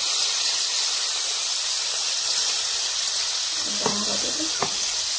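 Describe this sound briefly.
Chopped beef frying in oil in a skillet, sizzling as it starts to give off its own juice, while being stirred with a wooden spatula.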